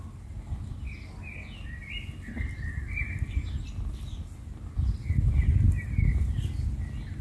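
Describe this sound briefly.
Small birds chirping in short repeated calls over faint outdoor background noise.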